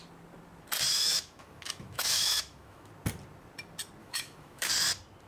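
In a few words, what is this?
impact driver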